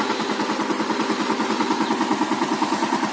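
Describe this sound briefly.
Walk-behind power tiller's single-cylinder diesel engine running steadily as the machine is driven along.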